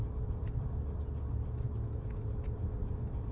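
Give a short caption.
Steady low outdoor rumble.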